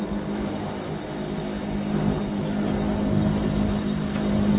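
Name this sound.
train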